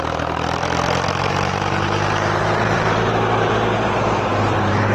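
Indo Farm tractor's diesel engine running steadily under load as it hauls a laser land leveller across the soil.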